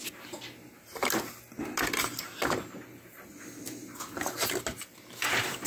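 Hard plastic clicks and knocks as a Shark robot vacuum's wheel motor assembly is handled and its tension spring unhooked: three sharp clicks in the first three seconds, then softer scraping and rattling.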